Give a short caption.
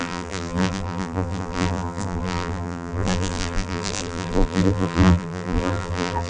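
Orange squeegee pressing and rubbing paint protection film over the front edge of a car hood: scattered soft rubs and ticks, with a few short squeaks.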